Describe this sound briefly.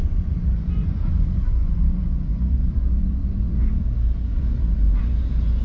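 Car driving in city traffic: a steady low rumble of engine and road noise.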